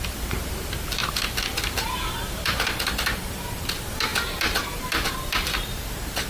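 Computer keyboard keys clicking: about a dozen irregular presses, scrolling a terminal page down line by line.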